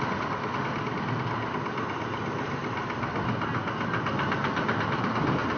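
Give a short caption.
Motorcycle engine running steadily at low speed while riding.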